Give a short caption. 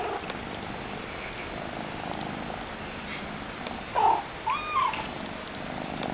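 Steady soft purring.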